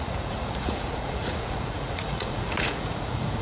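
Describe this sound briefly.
Insects trilling in one steady high-pitched tone over a quiet outdoor background, with a few faint ticks.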